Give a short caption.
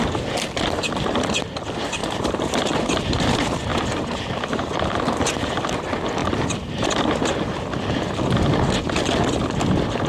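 Rocky Mountain Altitude PowerPlay e-mountain bike coasting fast downhill on a loose, dusty dirt trail with its chain broken. Steady tyre noise on the dirt, with frequent sharp clicks, rattles and knocks from the bike over bumps.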